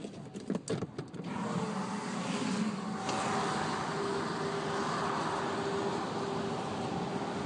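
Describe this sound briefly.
Storm noise heard from inside a car on a wet highway.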